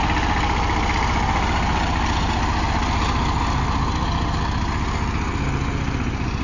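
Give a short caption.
Two-wheel power tiller's single-cylinder diesel engine running steadily as it churns through a flooded paddy field. It grows gradually fainter as the tiller drives away.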